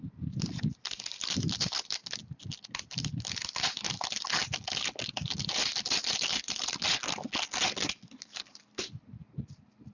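Hands opening a pack of hockey trading cards: a long run of rapid crackling and crinkling from about half a second in, thinning out to scattered clicks near the end.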